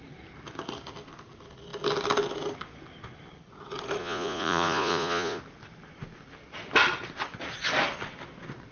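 Utility knife drawn along a steel ruler, slicing through textured seat-upholstery material in two long scratchy strokes, followed by a couple of sharp clicks as the ruler is shifted.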